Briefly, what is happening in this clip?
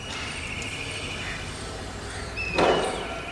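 Outdoor background with a steady low hum and birds chirping and trilling now and then.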